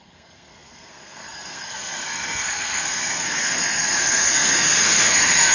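Pilot RC Viper 1.8 model jet on its takeoff roll: the engine's jet rush swells steadily from faint to loud as the jet speeds along the ground toward the microphone.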